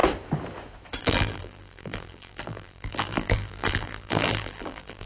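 Footsteps on a wooden floor as a man walks across the room, an irregular run of short knocks and thuds with two louder ones about a second in and near the end.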